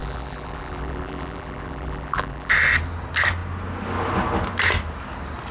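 A couple of sharp clicks and three short bursts of hiss, each under half a second, between about one and a half and four and a half seconds in, over a steady low hum.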